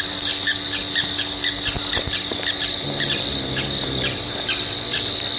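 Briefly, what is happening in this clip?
Night insect chorus of crickets.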